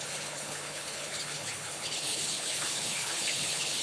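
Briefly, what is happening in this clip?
A watery onion, tomato and green chilli paste hitting hot oil in a kadai, sizzling hard as its water meets the oil.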